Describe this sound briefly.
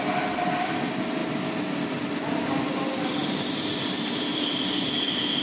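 A CNC vertical machining center (VMC) cutting a steel shaft held on its fourth-axis rotary table under flood coolant: a steady machine noise with several held tones and the spray of coolant.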